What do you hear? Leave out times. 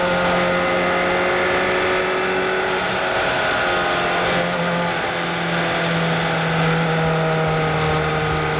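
BMW K1200R's inline-four engine running under way, heard from the rider's helmet.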